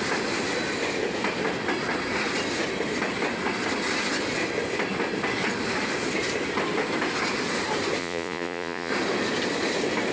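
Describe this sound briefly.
Empty coal hopper cars of a freight train rolling past close by: a steady, loud rumble of steel wheels on the rails, with a running clatter of clicks from the wheels over the track.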